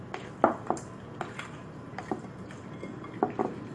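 A utensil knocking and scraping against a glass mixing bowl while stirring a bread dough, in a string of short, irregular clicks. The bowl knocks on the countertop as it is worked.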